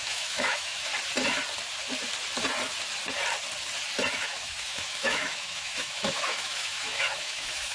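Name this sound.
stir-frying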